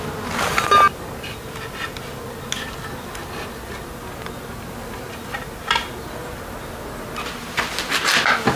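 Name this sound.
hiss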